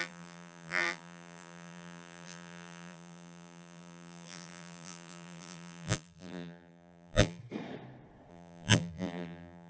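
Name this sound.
duck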